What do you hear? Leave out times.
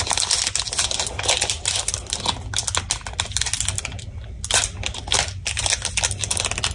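Crinkling and tearing of hockey card pack wrappers being opened by hand, with the cards inside handled: a run of irregular crackles and rustles.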